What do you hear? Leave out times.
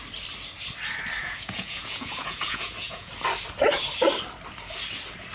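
Pakistani bully dog (Aseel Bully) panting steadily with its mouth open.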